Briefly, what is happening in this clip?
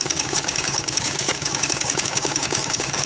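Vintage twin-flywheel stationary engine running steadily.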